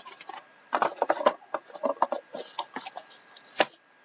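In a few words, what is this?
plastic wrapping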